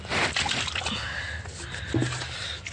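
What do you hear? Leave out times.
Hands and bare feet working through thick mud and shallow water: irregular sloshing, squelching and splashing, with scattered sharp wet slaps.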